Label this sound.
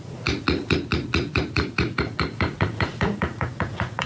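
leather stamping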